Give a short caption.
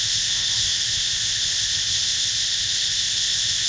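A steady, unbroken chorus of insects, a high-pitched shrill that holds at one level throughout. Faint voices can be heard in the background now and then.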